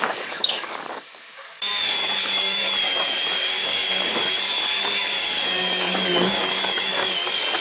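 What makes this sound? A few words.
power tool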